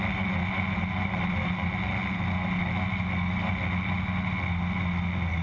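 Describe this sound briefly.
Tricopter's electric motors and propellers buzzing steadily in flight, heard up close from the camera mounted on the craft.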